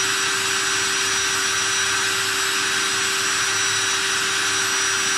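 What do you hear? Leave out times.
DeWalt cordless drill running at a steady high speed, spinning a brass cartridge case while it is polished with Nevr-Dull wadding.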